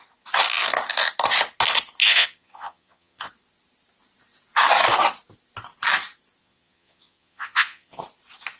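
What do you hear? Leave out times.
Card parts of a paper karakuri toy being handled and pressed together by hand.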